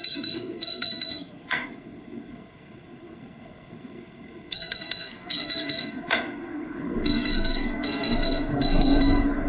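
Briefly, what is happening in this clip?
Handheld Diamond Selector II thermal diamond tester beeping as its probe is pressed against a white stone.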